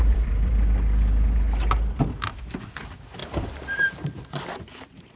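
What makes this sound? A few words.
pickup truck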